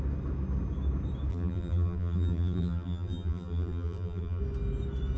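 Steady low rumble of a moving electric passenger train, heard from inside the carriage: wheels running on the rails at speed. A faint steady hum comes in about three and a half seconds in and fades out near the end.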